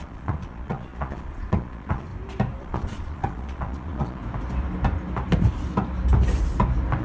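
Tennis ball volleyed against a wall with a racket: a regular run of sharp pops, about two a second, as the strings strike the ball and the ball rebounds off the wall.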